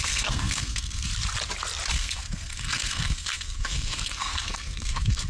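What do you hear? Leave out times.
Shallow water sloshing and trickling, with many irregular short splashes and knocks, from hands working through a bill's strained-down water to catch fish.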